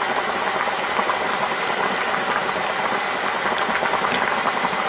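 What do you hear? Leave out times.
Spicy potato jjageuli stew with potato dumplings at a rolling boil in a stainless steel pot: a steady bubbling with many small pops.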